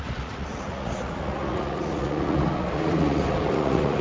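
A motor's steady drone that comes in about one and a half seconds in and grows louder, over wind noise on the microphone.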